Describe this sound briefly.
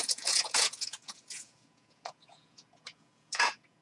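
Cardboard and foil trading-card wrappers tearing and crinkling as a 2019 Bowman Chrome box and its packs are ripped open, with rustling handling noise.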